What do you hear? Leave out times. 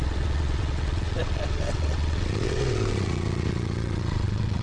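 Honda NC750X parallel-twin engine running at low revs, with wind noise on the helmet microphone.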